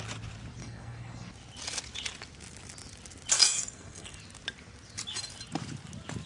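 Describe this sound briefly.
Newspaper and twigs catching fire in a brick barbecue pit.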